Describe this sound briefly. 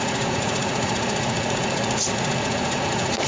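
Handling sounds of a mobile phone at a wooden desk.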